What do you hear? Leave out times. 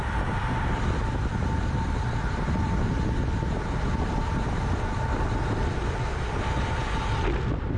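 Wind rushing over the microphone of a camera on a road bike moving at around 25 mph, a loud steady roar, with a thin steady whine running through it.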